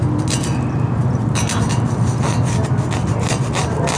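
Fingers rubbing and scraping along the wet metal bars of a grill grate: a series of short scratchy strokes as vinegar-loosened rust is wiped off, over a steady low hum.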